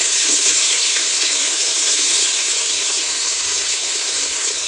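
Chopped onion, tomato and green chillies frying in hot oil in a pressure cooker, a steady sizzle as they are stirred.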